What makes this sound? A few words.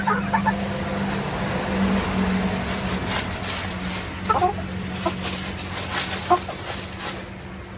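chicken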